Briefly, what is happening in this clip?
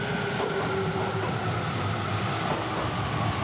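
JR Kyushu 817 series electric commuter train pulling into the platform: steady wheel rumble on the rails, with the traction motors' whine sliding slowly down in pitch as it brakes to a stop.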